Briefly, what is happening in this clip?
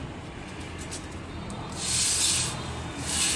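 Abrasive polish paper rubbed by hand over the face of a Maruti Suzuki Ciaz's front brake disc to clean it: a fast, continuous scraping.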